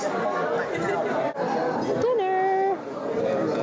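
Many people talking at once around dinner tables in a large hall. About two seconds in, one voice rises and holds a single note for about half a second.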